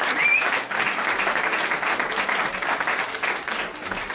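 Crowd applause, dense clapping with a brief cheer about half a second in, fading away toward the end.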